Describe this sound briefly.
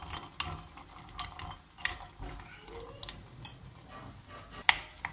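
A spoon stirring chunks of white chocolate in a glass bowl over hot water, clicking and scraping against the glass in irregular light taps.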